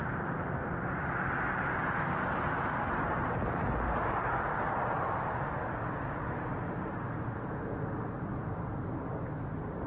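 Steady outdoor rumble, with a vehicle passing close by that swells, peaks with a low thump about halfway through, and fades away.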